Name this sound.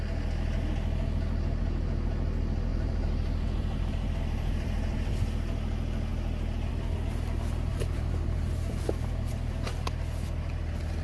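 rock drill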